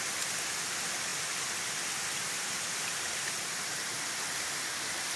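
Steady rush of fast-flowing floodwater, an even hiss with no breaks.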